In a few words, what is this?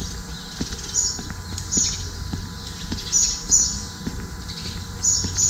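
bird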